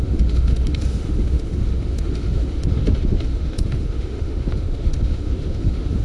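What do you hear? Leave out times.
Wind rumbling on the microphone over the steady rattle and tyre noise of a bicycle riding along a trail, with a few sharp knocks.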